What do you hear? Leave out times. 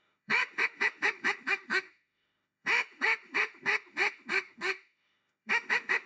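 Hand-held duck call blown in greeter calls.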